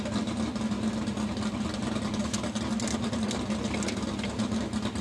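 Truck engine idling steadily, with scattered light clicks over it; the sound stops abruptly near the end.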